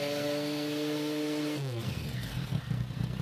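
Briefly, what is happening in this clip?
2013 Triumph Speed Triple's 1050 cc inline three-cylinder engine breathing through a Lextek RP1 slip-on silencer with its baffle removed.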